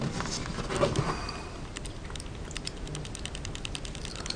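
Small screws and a gimbal plate handled by hand: light, irregular clicks and ticks as the screws are pushed into the plate's holes, coming thick and fast in the second half.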